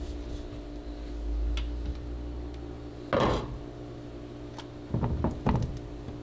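The glass lid of a frying pan is lifted off and set down with one sharp clank about three and a half seconds in, followed by a few lighter knocks near the end, over a steady low hum.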